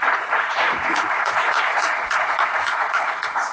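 Audience applauding, with a number of sharp individual claps standing out above the steady patter.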